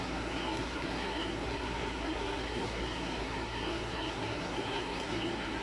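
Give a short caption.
A steady low hum of running machinery, holding one level throughout.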